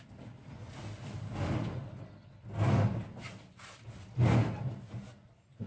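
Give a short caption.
A red metal toolbox being shoved and shifted into a corner: irregular scraping and bumping.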